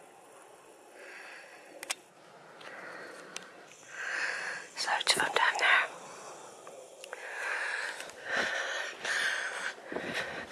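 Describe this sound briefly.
A woman whispering in short breathy phrases, too soft for the words to be made out.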